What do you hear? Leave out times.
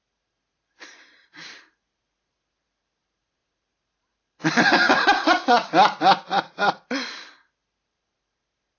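A man laughing.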